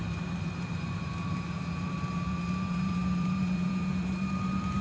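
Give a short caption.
Inside a moving Solaris Trolino 12 electric trolleybus.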